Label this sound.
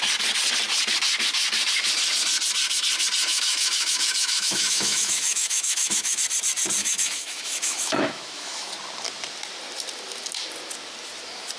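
sanding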